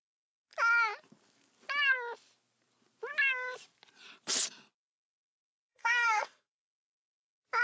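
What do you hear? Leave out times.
Domestic cat meowing over and over.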